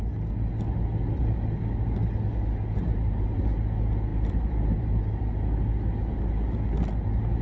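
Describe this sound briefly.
Steady low rumble of a moving car heard from inside the cabin, engine and tyre noise together.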